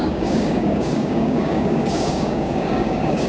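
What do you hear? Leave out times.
Stockholm Metro C14 subway car running at speed, heard from inside the passenger car: a steady rumble of wheels on rail.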